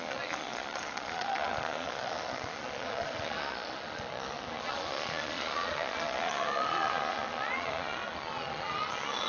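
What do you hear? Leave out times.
Basketball bouncing on a hard court during a 3x3 game, over a steady din of players' and spectators' voices.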